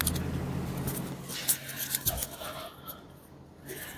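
Microphone handling noise: a small wireless microphone is rubbed and fiddled with in the hand, with scattered clicks over a low hum that cuts in abruptly and fades out over the last second or so.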